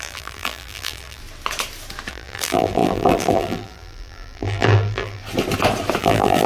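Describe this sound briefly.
Food-prep handling sounds. A plastic packet crinkles and rustles as seasoning powder is shaken from it over cut potato wedges. Later, a denser stretch of clattering and rattling comes as the wedges are tossed in a plastic bowl to coat them.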